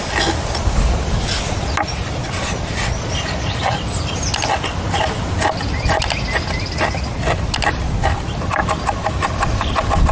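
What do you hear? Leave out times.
A large kitchen knife cutting and chopping on a wooden board: sharp knocks of the blade on the wood, coming in irregular runs of several quick taps.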